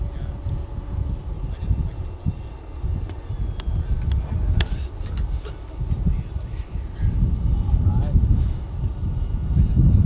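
Wind rumbling unevenly on the microphone, with a steady high-pitched insect trill that becomes clear about three seconds in.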